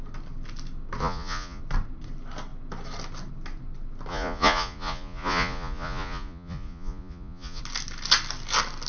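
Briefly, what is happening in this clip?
Cardboard hockey-card blaster box flaps and card-pack wrappers being torn open and crinkled, with cards handled.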